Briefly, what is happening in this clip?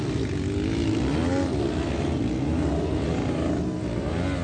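Dirt bike engines on a motocross track, revving up and down over and over as the riders work the throttle, the pitch rising and falling continuously.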